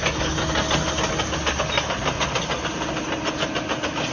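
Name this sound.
excavator engine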